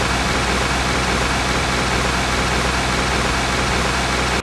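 Salon hood hair dryers running: a steady, even rush of blown air that cuts off suddenly near the end.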